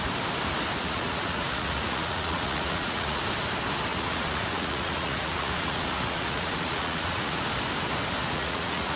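Water rushing over a river weir and churning in the white water below: a steady, even rushing noise. A brief low rumble sounds just after the start.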